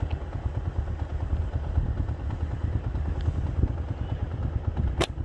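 A slingshot shot at a dove: one sharp snap of the rubber bands and pouch being released, near the end, over a steady low rumble.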